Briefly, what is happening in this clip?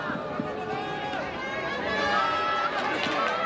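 Many voices shouting and cheering at once, with long overlapping calls held over each other, as a running play unfolds in an American football game.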